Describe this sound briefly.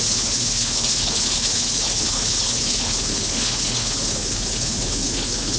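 Steady drone of a single-engine light propeller aircraft's engine and the rush of air over the airframe, heard inside the cabin in flight.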